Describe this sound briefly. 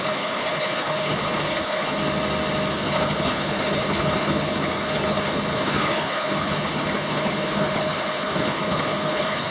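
Service truck's hydraulic crane raising its boom: the hydraulic pump, driven by the truck's running Caterpillar 3126 diesel, makes a steady whine over a hiss, with a low engine hum that comes and goes.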